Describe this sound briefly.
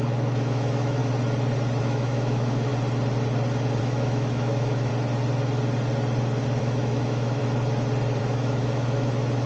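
Steady motor hum and airy hiss of a kitchen range-hood fan running over the stove, unchanging throughout.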